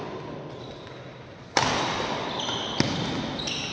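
Badminton rackets striking the shuttlecock in a rally: three sharp hits, the loudest a little under two seconds in, each ringing on in the hall. Short high squeaks from players' shoes on the court come between the later hits.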